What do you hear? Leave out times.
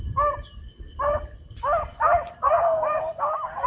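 A pack of beagles baying on a rabbit's trail.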